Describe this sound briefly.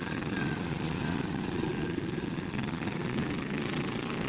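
Racing lawn tractors' small engines running hard and loud, steady throughout as several mowers lap a dirt track.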